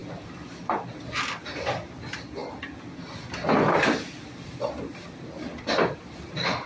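Scattered household handling sounds: a few short knocks and clatters, the loudest a brief noisy clatter about three and a half seconds in.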